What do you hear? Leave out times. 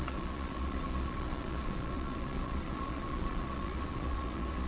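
A steady mechanical hum with a constant hiss and a few held tones, unchanging throughout.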